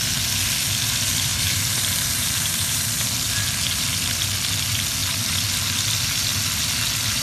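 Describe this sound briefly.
Steak searing in oil in a skillet: a steady frying sizzle over a low steady hum.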